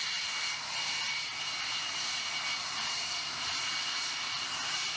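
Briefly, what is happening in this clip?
Twin Rolls-Royce Avon turbojets of an English Electric Lightning running as the jet taxis away: a loud high-pitched whine with steady ringing tones.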